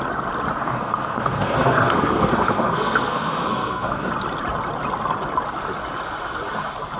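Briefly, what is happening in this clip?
Scuba diver breathing through a regulator underwater.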